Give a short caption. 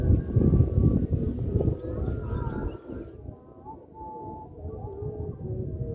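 Wind buffeting the microphone.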